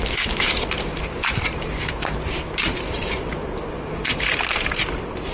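A handful of soft, scattered crackles and crunches as a banana sucker is worked loose from the soil: earth crumbling, roots breaking and dry banana leaves being handled.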